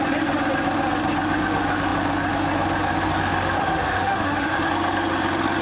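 Porsche 993 Carrera S's air-cooled flat-six engine idling steadily, heard from behind the car.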